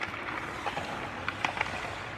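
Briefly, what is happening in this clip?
Irregular sharp clacks of hockey sticks and pucks striking on the ice, over a steady background hiss.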